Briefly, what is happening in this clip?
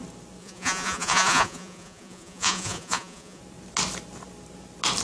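Kitchen knife cutting a block of SPAM on a plastic cutting board: sharp knocks of the blade hitting the board, about a dozen at uneven intervals.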